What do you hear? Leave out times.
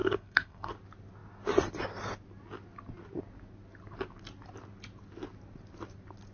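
A person chewing a mouthful of rice and lentil dal eaten by hand, close to the microphone, with many short wet mouth clicks and crunches.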